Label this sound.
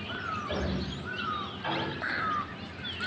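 bird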